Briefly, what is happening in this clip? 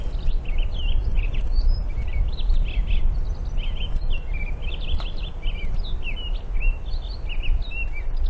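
Small birds chirping rapidly while the hunter moves.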